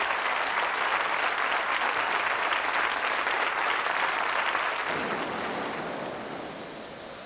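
Studio audience applauding, the clapping dying away over the last few seconds.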